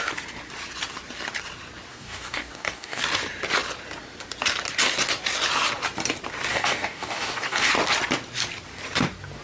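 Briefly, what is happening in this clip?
Clear plastic sleeve pages of a disc-bound sticker binder rustling and crinkling as they are flipped and sticker sheets are handled.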